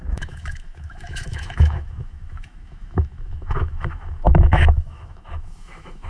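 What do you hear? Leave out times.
Water sloshing and splashing around a camera held half under water in a shallow tide pool, muffled, with irregular knocks and bumps.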